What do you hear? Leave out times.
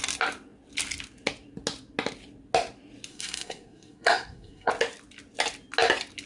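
Finely chopped red chilies and garlic being scraped out of a glass bowl and tipped into a plastic tub.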